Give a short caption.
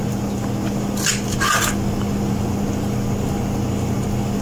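A plastic scoop clicking and scraping against a mixing bowl while thick oatmeal batter is scooped out.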